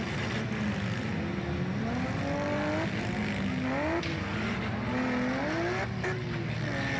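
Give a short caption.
Engines of several gutted compact demolition-derby cars revving hard at once, their pitches rising and falling over one another without a break as the cars accelerate, reverse and ram.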